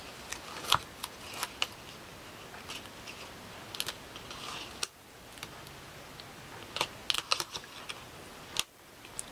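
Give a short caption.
Paper and cardstock being handled and folded into accordion pleats: scattered light rustles and clicks.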